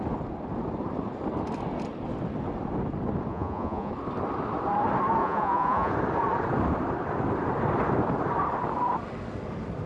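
Wind rushing over a rider's microphone on a moving e-bike, mixed with traffic noise. A wavering tone comes in about halfway and cuts off suddenly near the end.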